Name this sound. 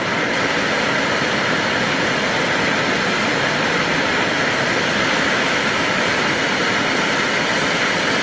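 gas torch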